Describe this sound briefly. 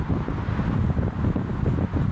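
Wind buffeting the microphone of a moving car, with irregular low thumps over steady road noise.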